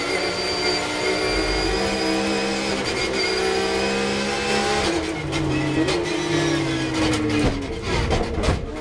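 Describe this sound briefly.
Porsche 911 GT3 Cup race car's flat-six engine heard from inside the cockpit.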